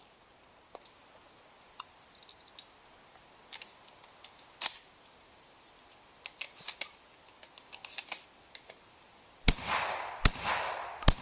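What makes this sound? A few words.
shotgun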